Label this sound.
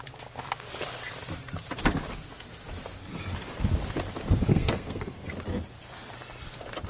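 handling noise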